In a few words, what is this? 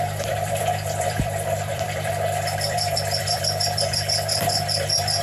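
insect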